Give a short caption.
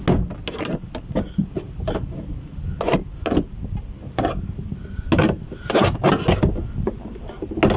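The door card of a 2008 Nissan Qashqai is being pried away from the door with a forked plastic trim-clip removal tool while its plastic retaining clips are worked loose. Irregular sharp clicks, knocks and rattles of tool, panel and clips keep coming, some louder than others.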